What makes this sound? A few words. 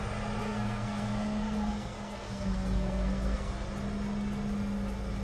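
tractor engine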